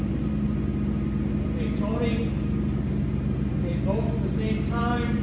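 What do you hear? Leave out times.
Forklift engine idling with a steady low hum that does not change.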